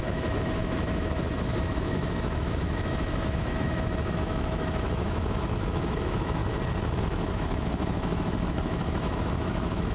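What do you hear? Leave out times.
Helicopter in cruising flight heard from inside the cabin: a loud, steady rumble of rotor and engine with a few steady high-pitched whine tones over it.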